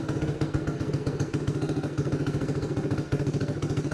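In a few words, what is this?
scooter exhaust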